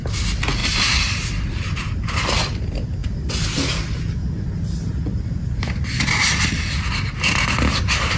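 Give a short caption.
Sheets of heavy printed paper being handled and slid over one another: a series of soft papery swishes and rustles.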